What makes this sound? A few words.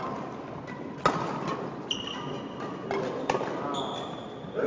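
badminton racket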